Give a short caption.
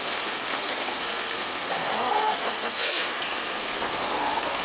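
Chickens, a Rhode Island Red rooster and hens, pecking at a hand-held ear of corn, with scattered short clucks and a few sharp clicks.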